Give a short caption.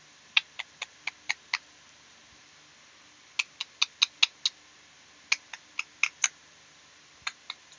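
Green parakeet's beak tapping and nibbling at the phone, giving short sharp clicks in quick runs of several at a time, about five runs.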